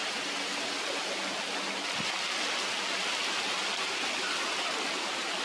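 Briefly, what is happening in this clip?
Steady hiss of light drizzle falling, with a few faint ticks.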